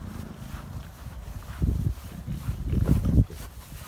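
Footsteps and rustling on a grass lawn, with a steady low rumble and a few low thuds about two seconds in and again around three seconds in.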